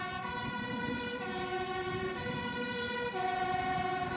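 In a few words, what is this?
siren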